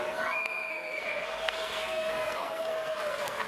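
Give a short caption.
Ice hockey play on an outdoor rink.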